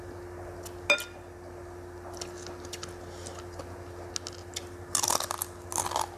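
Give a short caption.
Close-up mukbang eating sounds: noodles from a bowl of bakso slurped and chewed.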